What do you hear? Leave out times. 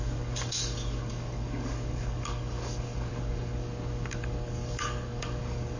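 A small magnetic-tip Phillips screwdriver and a tiny metal screw being fitted into an M.2 NVMe SSD's mounting hole: several light, sharp metallic clicks.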